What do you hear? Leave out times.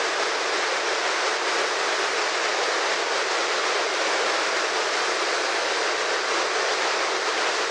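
Heavy rain hissing steadily on the canvas of a large event tent.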